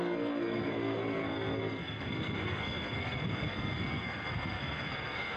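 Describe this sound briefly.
Surgical gauze rolling machine running steadily, its rollers and drive making a constant clattering noise with a steady high whine.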